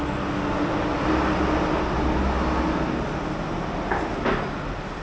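Road traffic: a heavy vehicle's engine rumbling past, swelling and then easing off, with a short sharp click near the end.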